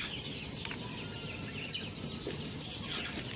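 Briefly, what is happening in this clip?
Steady high-pitched insect chorus.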